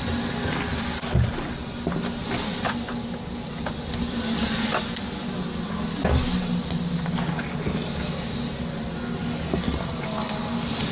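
Small clicks and knocks from handling a circuit board and a thin jumper wire, over a steady low hum. There are two sharper knocks, the louder one about six seconds in.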